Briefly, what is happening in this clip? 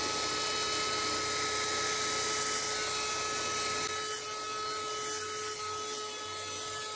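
Shinexpro wired 12-volt handheld car vacuum cleaner running steadily with a motor whine and rushing air, its bristle brush nozzle rubbing over seat fabric as it sucks up dirt.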